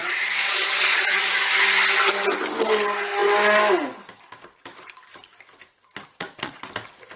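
Handheld stick blender running in a plastic bucket of soap oils, mixing in coconut milk and kaolin clay to break up clumps before the lye goes in. It cuts out briefly just after the start, then runs with a steady whine and winds down about three and a half seconds in, followed by light knocks and clicks.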